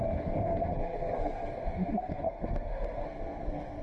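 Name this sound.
underwater bubbles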